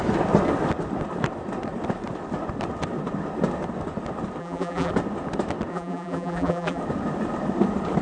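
Steam-hauled passenger carriage running along the line: a steady rumble of wheels on the track, with irregular clicks from the rails.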